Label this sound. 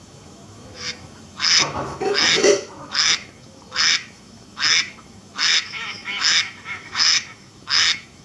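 duck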